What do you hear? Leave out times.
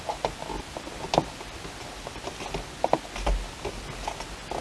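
Scattered light clicks and taps of hands working a plastic trim shroud onto a car's rear-view mirror mount.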